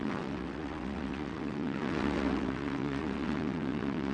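A small wooden tour boat's engine running steadily at cruising speed, with the rush of water and wind as the boat moves along.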